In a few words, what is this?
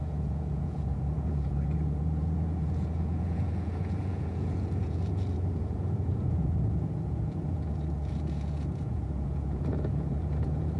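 car engine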